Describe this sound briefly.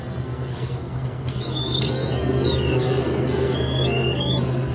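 Steady low hum of refrigerated glass-door drink coolers, growing louder as they are approached.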